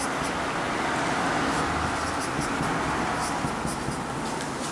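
Marker pen writing on a whiteboard: a run of short, irregular strokes of the felt tip against the board as letters are written.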